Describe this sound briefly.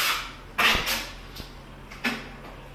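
Irregular rasping scrapes from hand work at a tiled wall.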